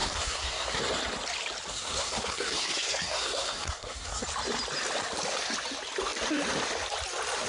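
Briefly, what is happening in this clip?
Lake water splashing and sloshing as a horse wades through the shallows and a Welsh Cob mare swims alongside, with uneven splashes throughout.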